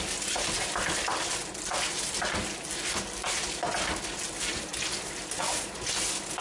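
Wooden spoon stirring raw long-grain rice through a frying chicken, sausage, tomato and capsicum mixture in a steel pan, coating the rice in the juices. A steady frying hiss runs under irregular scrapes and knocks of the spoon against the pan.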